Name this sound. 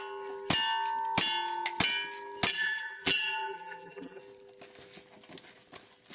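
gunfire on steel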